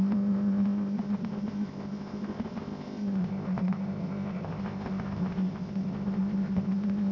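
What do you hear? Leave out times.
Classic Formula Ford's Ford Kent 1600 cc four-cylinder engine at racing speed, heard from the cockpit.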